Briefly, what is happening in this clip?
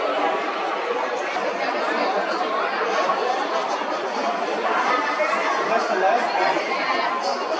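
Baseball stadium crowd chatter: many spectators talking at once in a steady murmur, with no single voice standing out.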